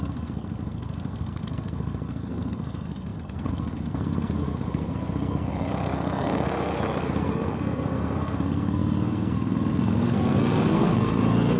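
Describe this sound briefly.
Harley-Davidson V-twin motorcycle engines running at low speed on a gravel path, a steady low rumble.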